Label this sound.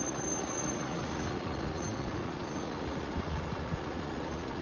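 truck engine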